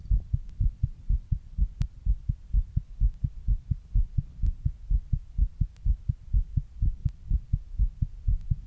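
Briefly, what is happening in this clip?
A person's heartbeat picked up close, a fast, even run of low thumps.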